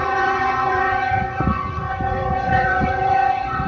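Diesel locomotive's air horn sounding one long, steady blast of several tones at once, over the low rumble of the train running on the rails.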